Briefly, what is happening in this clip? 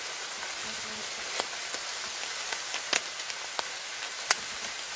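Rain falling on a tarp shelter: a steady hiss with many sharp drop ticks.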